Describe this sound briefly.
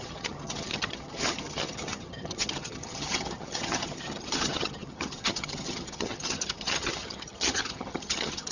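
Several people's footsteps crunching on railway track ballast.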